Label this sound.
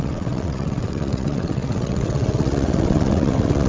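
go-kart engine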